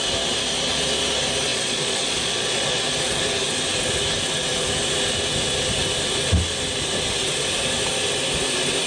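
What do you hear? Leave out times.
Ex-military 0-6-0 saddle tank steam locomotive with steam blowing off from the top ahead of the cab: a loud, steady hiss.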